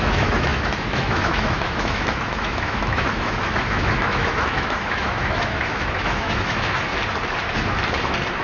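Spectators applauding steadily, many hands clapping, as an injured youth hockey player is helped up off the ice.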